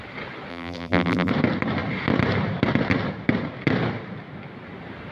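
Fireworks going off: a run of sharp bangs with crackling from about a second in to about four seconds in, then fading to a quieter background.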